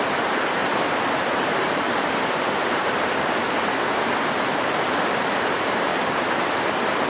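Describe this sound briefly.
Rocky stream rushing over rapids: a steady, unchanging rush of water.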